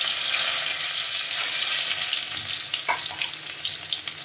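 Chopped garlic frying in hot oil in a kadhai: a steady sizzling hiss that slowly fades, with one short knock about three seconds in.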